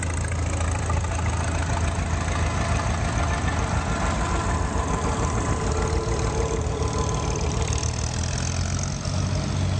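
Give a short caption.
Farm tractors, green John Deeres among them, driving past one after another, their engines running at a steady low drone.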